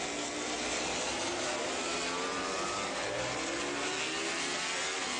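Racing motorcycle engines at speed on the track, several overlapping, their pitch rising and falling as the bikes accelerate and pass.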